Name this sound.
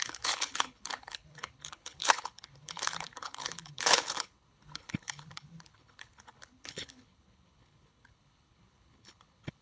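foil wrapper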